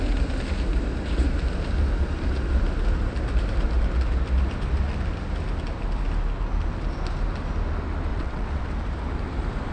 Brussels, Rue du Bailly / Parvis de la Trinité.
Bells, birds, trams and unfortunately too many cars.
Ixelles, Belgium, 13 May